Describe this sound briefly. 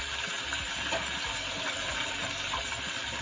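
Chicken wings sizzling as they deep-fry in hot oil in a saucepan: a steady crackle, with a couple of sharper pops.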